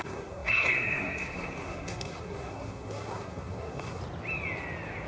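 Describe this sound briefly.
Two long, high bird calls, each falling slightly in pitch.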